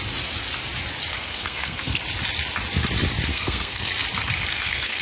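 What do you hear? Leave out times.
Heavy rain pouring down steadily.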